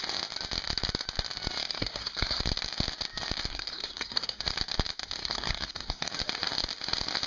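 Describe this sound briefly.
Ground fountain fireworks spraying sparks. They give a steady loud hiss packed with dense crackling that starts at once and keeps going without a break.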